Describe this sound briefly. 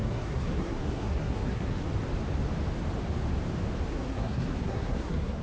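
Steady roar of a large waterfall.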